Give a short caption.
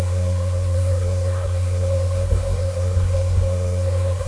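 Steady low electrical hum with fainter steady higher tones, the background noise of the recording setup.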